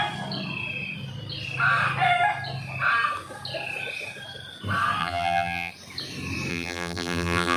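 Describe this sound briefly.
Chickens calling over and over, with rooster crowing, and small birds chirping among them.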